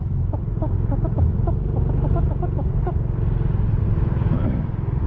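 Honda XRM 125 underbone motorcycle's single-cylinder four-stroke engine running steadily at road speed, with road and traffic noise.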